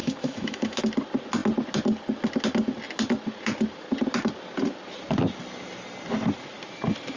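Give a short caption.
Hands handling a plastic two-wheeler seat base and its vinyl cover on a worktable.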